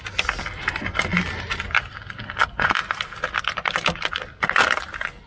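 Split corrugated plastic conduit on a car's wiring loom being pulled open by hand, a run of crackling, clicking and rustling with one louder snap about four and a half seconds in.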